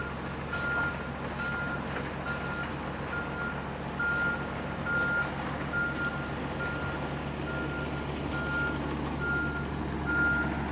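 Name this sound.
excavator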